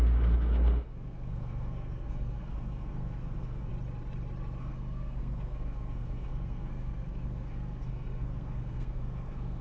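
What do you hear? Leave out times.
Car cabin noise while driving.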